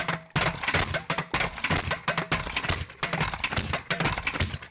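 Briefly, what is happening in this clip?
Barco BR-5 gas rammer's two-stroke free-piston engine running, a fast, uneven string of sharp pops.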